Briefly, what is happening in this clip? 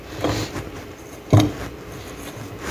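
Dry corn silk being handled and pressed into a stainless steel pot: soft rustling and scraping.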